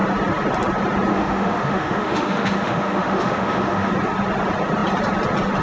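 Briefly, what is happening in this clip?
Steady hiss and low hum of a recording's background noise.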